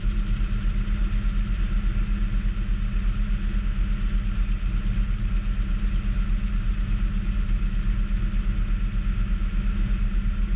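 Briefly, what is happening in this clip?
Bell 206A JetRanger helicopter in flight, heard from inside the cabin: the steady, fast beat of the two-bladed main rotor under a thin, steady high whine from the turbine engine.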